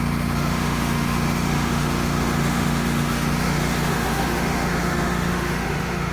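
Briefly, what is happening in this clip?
An engine running steadily at an even speed, with a constant hum.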